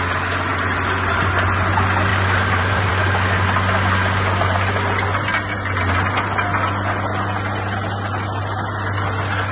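Komatsu D20P crawler bulldozer's diesel engine running steadily as it pushes earth, with a deep even hum.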